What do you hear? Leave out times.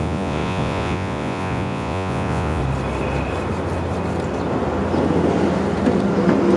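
Street traffic.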